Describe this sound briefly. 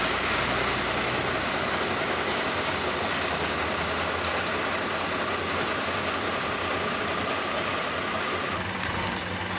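Fire trucks' diesel engines idling steadily, heard close up.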